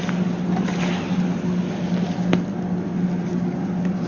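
A steady low hum of room tone, with a single faint click about two and a half seconds in.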